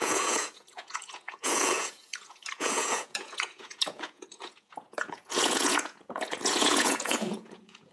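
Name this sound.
noodle slurping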